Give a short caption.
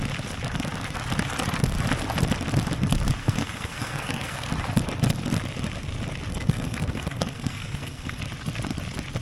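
Wind buffeting the microphone of a handlebar-mounted camera on a bicycle riding over a bumpy dirt track, a steady low rumble full of small jolts and rattles from the camera shaking.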